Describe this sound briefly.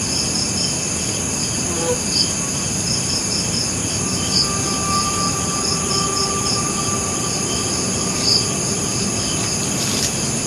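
Night chorus of crickets and other insects: a steady high-pitched buzz with irregular chirping on top.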